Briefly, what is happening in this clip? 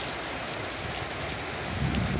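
Heavy rain falling steadily, a dense even hiss of a downpour on the ground and rooftops.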